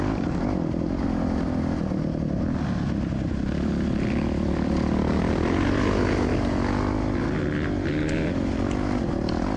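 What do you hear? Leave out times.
Off-road trail motorcycle engine running steadily under way, its revs wavering as it rides.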